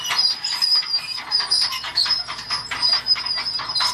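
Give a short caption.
Crawler bulldozer on the move: its steel tracks clank and rattle continuously with a high, steady squeal over a low engine hum.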